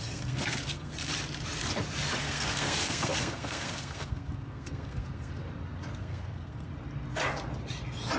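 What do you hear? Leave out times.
Cardboard boxes and foam packing sheets being shifted and rummaged through in a dumpster.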